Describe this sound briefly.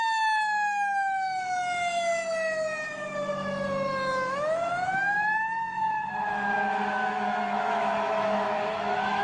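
A fire engine's low rumble.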